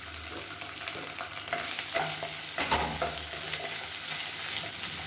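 Sliced onions and ginger-garlic paste sizzling in hot oil in a non-stick frying pan, with a wooden spatula stirring and scraping through them in short strokes. The paste is being sautéed until its raw smell goes.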